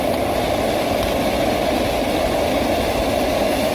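Canister camping gas stove burner running steadily under a pan of minced beef that is sizzling.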